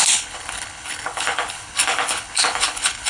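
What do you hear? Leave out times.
Light, irregular clicks and ticks of hands and a small screwdriver working at a laptop screen panel's mounting screws. A quiet start.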